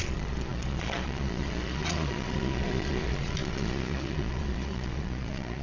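A steady low hum with four short, sharp clicks spread over the first few seconds.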